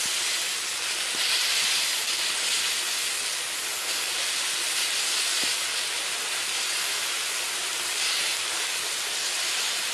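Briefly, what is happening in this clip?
Lemongrass, galangal and whole fish sizzling in a hot wok over a wood fire.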